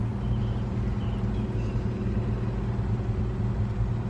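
Steady low drone of a 1966 Plymouth Valiant running, heard from inside the car's cabin.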